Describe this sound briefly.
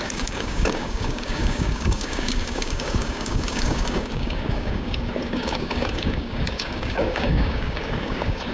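Mountain bike being ridden: a steady rush of tyre and wind noise on the microphone, broken by frequent sharp clicks and knocks of the bike rattling.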